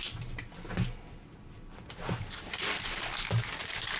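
Trading-card pack wrappers and cards being handled: crinkling and rustling with a few light taps, about one a second, and a quieter lull in the middle.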